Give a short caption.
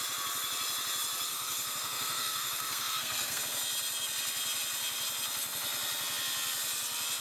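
A homemade chain-driven table saw's circular blade rips lengthwise through a wooden plank, a loud, steady cutting noise.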